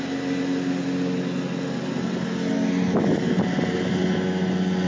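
John Deere X300 ride-on lawn tractor running steadily while mowing, its engine holding an even pitch and growing a little louder as it comes closer. A couple of short bursts of noise about halfway through.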